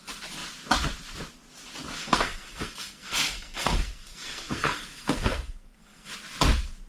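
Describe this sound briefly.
Taekwondo poomsae movements: the cotton dobok snaps crisply with each punch and block, and bare feet thud and stamp on foam mats.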